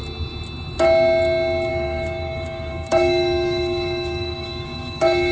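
Howard Miller clock's German 340-020 movement striking the hour on a chime rod: the same deep, ringing note three times, about two seconds apart, each dying away slowly. The movement ticks steadily underneath.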